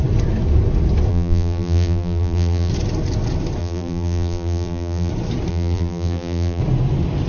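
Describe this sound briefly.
Steady low engine and road rumble inside a moving tour bus, with scattered faint ticks.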